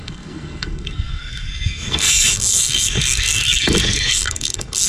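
Fishing reel squealing as a hooked bass is fought, starting about two seconds in and carrying on, with a couple of knocks of handling on the kayak; before it, low lapping of water against the kayak hull.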